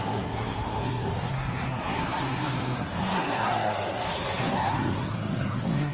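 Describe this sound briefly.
Off-road race truck engines revving up and dropping off again and again as they run a dirt course, with voices in the background.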